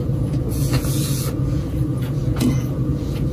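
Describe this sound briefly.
Small cotton fabric pieces being handled.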